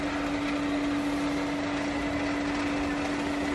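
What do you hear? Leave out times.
Rice-puffing roaster machine running with a steady mechanical hum.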